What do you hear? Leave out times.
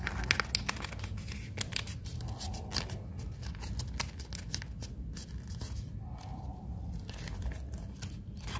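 Pleated paper cupcake liner being flattened and folded by hand: faint, irregular crinkling and rustling of the paper as it is creased.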